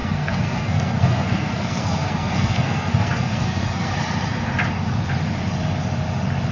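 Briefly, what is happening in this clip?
Hitachi EX200 hydraulic excavator's diesel engine running steadily as the machine slews and works its boom.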